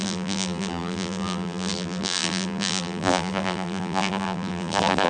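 A cardboard filter box being handled: rustling and scattered knocks, with two sharp knocks close together near the end, over a steady low hum.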